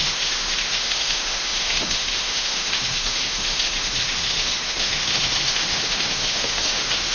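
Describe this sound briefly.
Steady heavy rain falling, a dense, even hiss of drops with no break.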